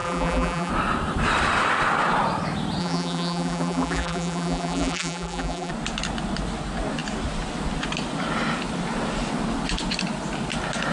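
Scattered sharp clicks and light knocks of tree-climbing gear being handled: rope, metal hardware and a mechanical rope device. There is a short, louder rush of noise about a second in.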